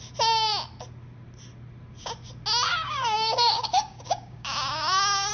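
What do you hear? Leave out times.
A baby fussing and whining in three bursts of high-pitched, wavering vocalizing, the last one long and drawn out.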